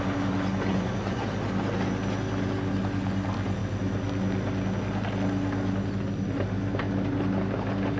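Hyundai 60CR-9A mini excavator's diesel engine running steadily under load while its dozer blade pushes dirt and gravel back into a trench, with stones clattering.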